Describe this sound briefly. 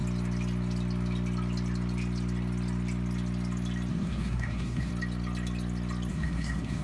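Aquarium pump humming steadily, with water bubbling and splashing in the tank.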